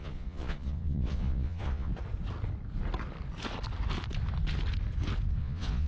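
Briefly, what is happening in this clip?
Footsteps on loose stones and gravel, a steady run of short irregular steps over a low rumble.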